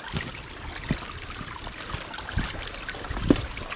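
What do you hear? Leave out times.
Shallow creek water trickling over stones, with irregular footsteps on the rocks.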